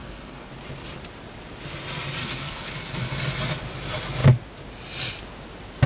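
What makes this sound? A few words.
rustling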